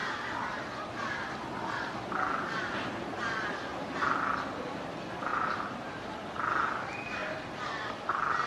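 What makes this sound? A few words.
animal call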